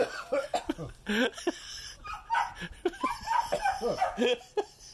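Non-speech vocal sounds from a man whose mouth is burning from a raw Trinidad scorpion pepper: gasping, breathy huffs and coughing, with laughter and wordless cries mixed in.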